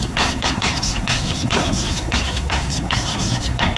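Chalk writing on a blackboard: a string of irregular sharp taps and short scratches as the chalk strikes and drags across the slate.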